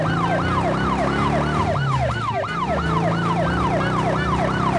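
Police car siren on a fast yelp, each wail rising quickly and falling, about three a second.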